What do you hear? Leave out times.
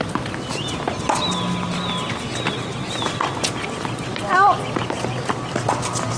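Tennis rally on a hard court: the ball struck by rackets and bouncing, a series of sharp pops at uneven spacing.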